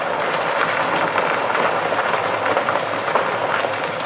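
Golf cart driving along: a steady rumble of its tyres on the road, with many small rattles and clicks.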